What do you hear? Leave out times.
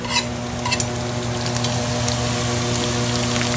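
Olive oil sizzling in a skillet as sliced garlic, anchovies, capers and red pepper flakes fry toward golden.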